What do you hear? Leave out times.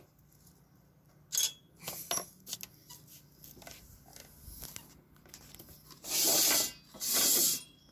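Small scattered clicks and taps of hands handling an eye bolt and a black steel fence-rail tube.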